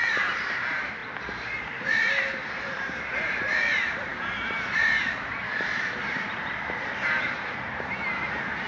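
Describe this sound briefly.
A flock of birds cawing, many harsh short calls overlapping, one after another, without a break.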